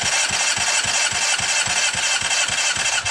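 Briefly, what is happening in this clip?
Motorcycle engine spun over on its electric starter with the spark plugs disconnected, for a compression test with a gauge fitted.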